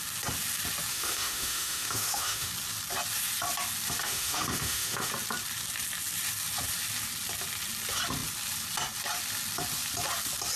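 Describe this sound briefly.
Fried rice sizzling in a hot wok while it is stir-fried with a metal spoon. The spoon scrapes and clatters against the wok's steel sides in quick, irregular strokes, with a couple of louder knocks.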